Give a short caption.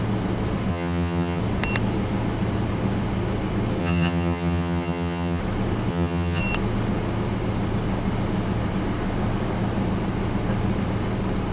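Topdon OBDCAN Plus handheld scan tool beeping briefly each time a button is pressed, about nine short high beeps at irregular intervals, over a steady low hum from the idling engine.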